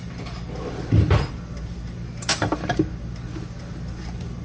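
Salt and pepper containers picked up and handled on a kitchen counter: a couple of low knocks about a second in, then a quick run of small clicks a little later, over a steady low hum.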